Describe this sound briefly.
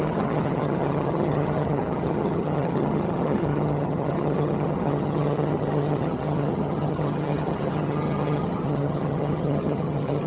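Wind rushing over the camera microphone of a motorcycle at road speed.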